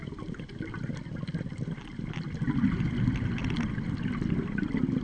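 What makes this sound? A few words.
scuba bubbles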